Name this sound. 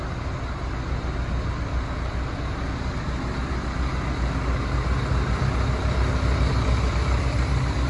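truck engine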